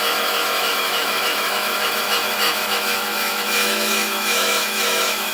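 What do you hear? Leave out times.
Cordless grinder running at a steady speed against steel, grinding down thick old weld on a car's battery tray: a continuous high whine with a grinding rasp.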